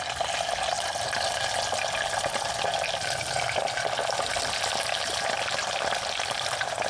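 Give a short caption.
Pieces of boiled pork intestine deep-frying in hot oil, the oil sizzling and crackling hard.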